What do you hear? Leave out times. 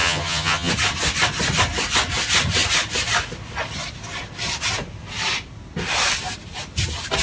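Paintbrush scrubbing oil paint across canvas: stretches of quick scratchy back-and-forth strokes broken by short pauses.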